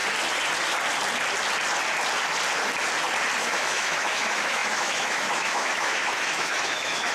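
Concert hall audience applauding, a dense, steady clapping that holds at an even level throughout.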